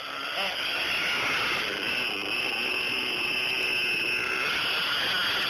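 RB S7 nitro engine in an Ofna LX RC car running on its sixth tank of fuel: a steady high-pitched whine, dipping slightly in pitch about four and a half seconds in.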